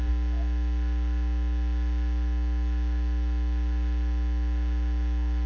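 Steady, faint electrical mains hum.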